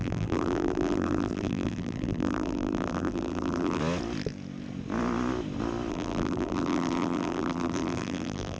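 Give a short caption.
Dirt bike engine heard from on the bike, revving up and dropping back again and again as it accelerates hard and comes off the throttle around a motocross track. The pitch climbs under throttle and falls away several times.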